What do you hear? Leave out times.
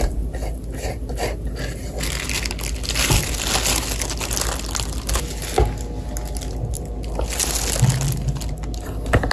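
Butter sizzling on a sandwich maker's hot plates while slices of bread are laid in, with crinkling and clicking handling noise.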